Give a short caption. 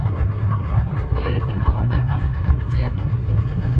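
Outboard motor of a small passenger boat running steadily under way, with water rushing past the hull.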